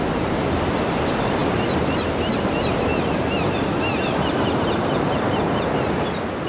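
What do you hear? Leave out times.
Open-sea waves and wind: a steady rushing wash of water that swells and ebbs.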